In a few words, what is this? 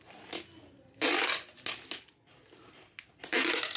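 packing tape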